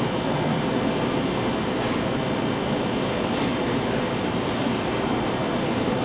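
Steady, even mechanical hum and rush, like a fan or motor running, with a few faint light clicks.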